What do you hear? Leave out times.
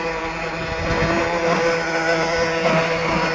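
Lesro Rapier model boat's small motor running steadily at a nearly constant pitch.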